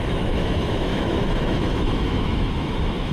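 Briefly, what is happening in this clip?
Sea surf breaking and washing up a sandy shore in a steady rush, with a low wind rumble on the microphone.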